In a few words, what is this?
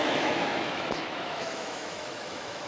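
wind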